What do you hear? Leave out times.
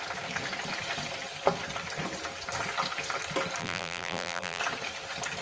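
Battered snack pieces deep-frying in hot oil in a kadai, crackling steadily, with now and then the clink and scrape of a metal slotted spoon stirring them.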